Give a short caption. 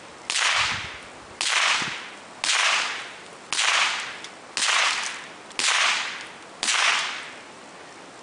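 Gunshots.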